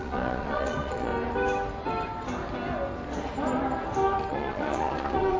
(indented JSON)
{
  "title": "High Street, Salisbury, UK - 054 Busker, passers-by",
  "date": "2017-02-24 13:01:00",
  "latitude": "51.07",
  "longitude": "-1.80",
  "altitude": "50",
  "timezone": "Europe/London"
}